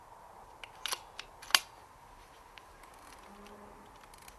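Brocock Concept XR PCP air rifle being fired and its sidelever action cycled: a cluster of sharp metallic clicks, then one loud snap about one and a half seconds in, followed by a few faint clicks.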